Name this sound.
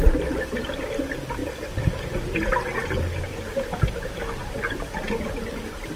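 scuba bubbles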